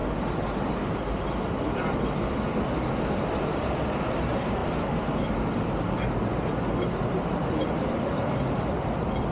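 Steady road traffic noise along a busy city street, an even rumble with no single event standing out.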